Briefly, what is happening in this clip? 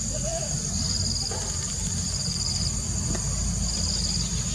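Insects trilling steadily at a high pitch.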